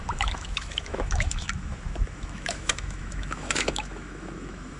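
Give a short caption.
River water sloshing and trickling, with scattered small clicks and knocks.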